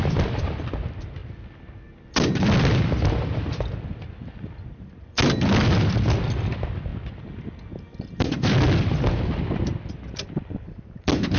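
A battery of towed howitzers firing a ceremonial gun salute: five shots about three seconds apart, each followed by a long fading rumble.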